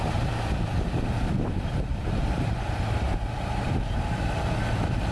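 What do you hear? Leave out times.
Chetra T-20.01Ya crawler bulldozer's diesel engine running steadily as the machine pushes topsoil with its blade.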